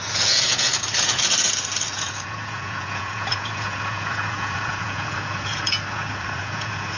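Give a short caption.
Hand-held turning chisel scraping the surface of a wooden blank spinning on a wood lathe: a continuous rasping scrape over a steady low hum.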